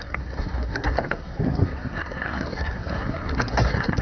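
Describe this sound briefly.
Wind noise on the microphone mixed with the crunch and rattle of a mountain bike rolling down a gravel dirt track.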